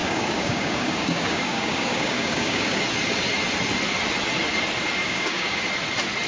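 Steady rush of air from a Boeing 777-300ER's cabin air conditioning while the airliner is parked, with a faint steady high tone and a few small clicks.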